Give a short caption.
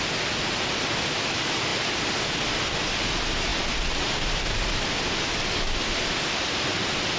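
Steady outdoor wind noise, an even hiss.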